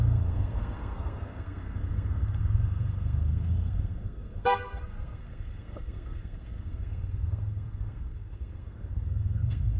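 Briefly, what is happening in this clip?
Road traffic passing on a city street.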